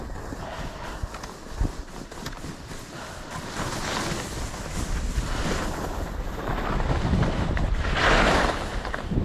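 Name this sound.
skis on snow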